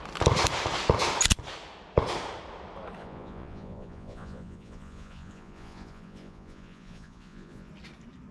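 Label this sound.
gunshot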